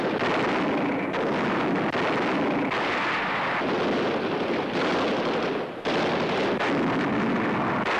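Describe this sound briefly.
Ship's deck guns firing in a heavy, continuous barrage, with shells bursting around a surfaced German U-boat at sea.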